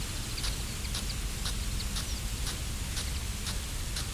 crop irrigation ... potatoes ... dpa 4060s clipped to bag to zoom h5 ... bird calls from ... yellow wagtail ... linnet ... wren ... pheasant ... wood pigeon ... sounds change as the spray hits cart track ...
North Yorkshire, England, United Kingdom, 22 July 2022, 06:00